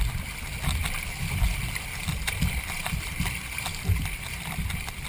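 Racing canoe being paddled: water noise with light knocks and splashes, under a gusty rumble of wind on the microphone.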